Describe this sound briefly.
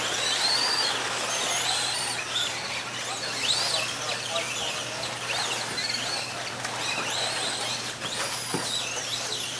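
Several radio-controlled off-road cars racing on a dirt track, their motors and gears whining up and down in quick rising and falling sweeps as they speed up and slow for the turns, over a steady low hum.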